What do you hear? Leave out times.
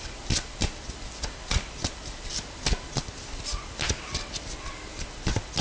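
A deck of cards being shuffled and handled in the hands: faint, irregular light clicks and snaps of card edges.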